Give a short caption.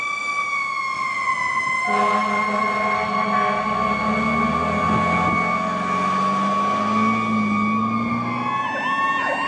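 Pierce fire trucks' sirens and air horns on an emergency response: sirens wailing with slow falling glides.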